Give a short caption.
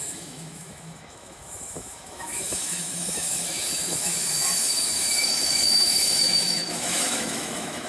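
ScotRail Class 43 High Speed Train pulling away: the diesel power car's engine running steadily under power.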